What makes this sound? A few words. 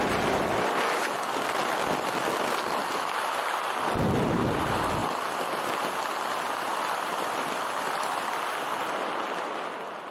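wind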